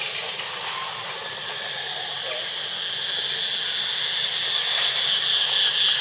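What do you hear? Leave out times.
Insect chorus.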